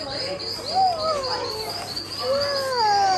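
A young child's drawn-out, wavering wail. A short rise and fall comes about half a second in, then a longer cry that slides downward in pitch near the end. Underneath runs a steady, fast, high-pitched chirping like crickets.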